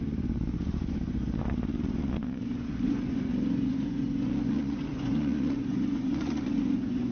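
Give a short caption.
Yamaha Ténéré 700 World Raid's parallel-twin engine running continuously under way off-road, its revs rising and falling.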